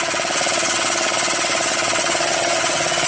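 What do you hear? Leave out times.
Restored circa-1896 model steam engine with its new crankshaft running flat out in a high-speed "warp speed" test: a loud, steady, fast mechanical running sound with hiss over it.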